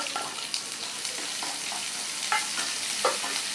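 Chopped onion sizzling in hot oil with cumin seeds in a nonstick frying pan, stirred with a spatula, with a few sharp knocks of the utensils against the pan.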